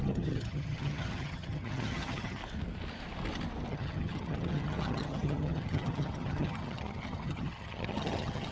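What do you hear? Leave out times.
Mountain bike riding fast down dirt singletrack: wind buffeting the microphone, with the knobbly tyres rolling over gravel and the bike rattling over bumps in many short irregular knocks.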